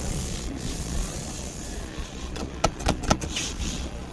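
A quick run of about four sharp clicks around three seconds in, as the car's cabin controls are handled, over a steady low background rumble.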